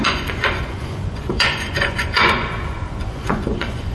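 Wrench on the last large mounting nut of a semi-truck's air brake chamber: a handful of separate sharp metal clicks and clinks at uneven spacing, the loudest about two and a half seconds in.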